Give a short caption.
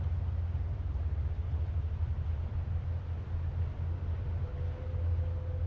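Pontoon boat's motor running steadily at cruising speed, a constant low hum with the hiss of water and air moving past the hull.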